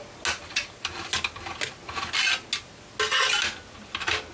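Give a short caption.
A 3 mm hex wrench turning and loosening the steel heatsink screws on a Mac Pro CPU tray: irregular short metallic scrapes and clicks.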